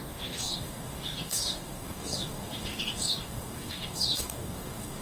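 Small birds chirping repeatedly, in short high twittering phrases. Two sharp clicks stand out, one about a second in and one about four seconds in.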